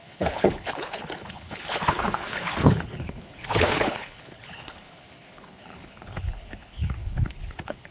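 A hooked fish splashing and thrashing in a landing net at the side of a kayak: irregular splashes, the biggest about three and a half seconds in, then a few dull thumps near the end.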